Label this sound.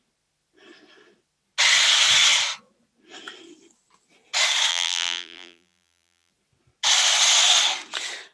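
toy robot motor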